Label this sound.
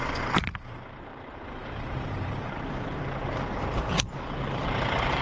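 truck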